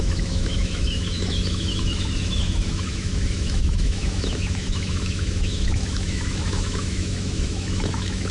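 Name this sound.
beaver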